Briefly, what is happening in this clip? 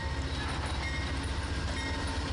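Amtrak passenger train with a GE P42DC diesel locomotive coming in and passing close.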